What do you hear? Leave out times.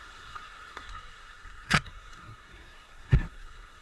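Kayak paddled down a shallow rapid: a steady rush of white water with small paddle splashes and ticks.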